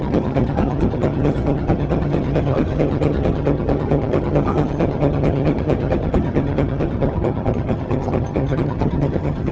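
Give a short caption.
Small wooden fishing boat's engine running steadily under a continuous hiss of wind and water.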